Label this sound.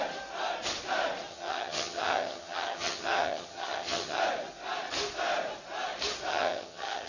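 crowd chest-beating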